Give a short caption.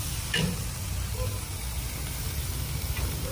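Ribs sizzling on a charcoal grill grate in a steady hiss.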